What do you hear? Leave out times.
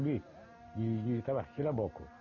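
Only speech: a man talking in short phrases with brief pauses, some syllables drawn out on a held, wavering pitch.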